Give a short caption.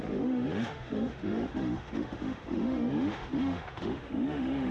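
Off-road motorcycle engine ridden hard over rough ground, revved up and down in quick, repeated throttle bursts as the bike climbs over rocks.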